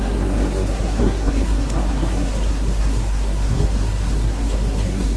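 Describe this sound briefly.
A steady rushing noise over a constant low hum.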